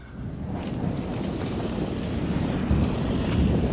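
Low rumbling, wind-like noise that grows steadily louder.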